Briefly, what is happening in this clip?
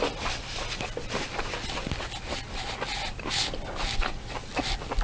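A person chewing food close to the microphone with the mouth closed: soft wet mouth sounds with scattered small clicks and crunches.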